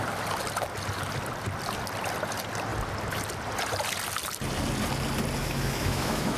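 Wind and splashing lake water. About two-thirds of the way through, a Malibu wakeboard boat's engine cuts in, running at a steady low hum.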